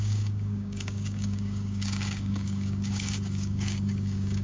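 Filter wrench working at a stuck oil filter under the engine: scattered metal clicks and scrapes, with a steady low hum underneath.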